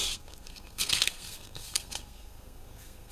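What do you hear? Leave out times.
Trading cards and cellophane pack wrappers being handled on a table: short, scattered rustles, flicks and tearing sounds as cards slide against each other and wrappers crinkle.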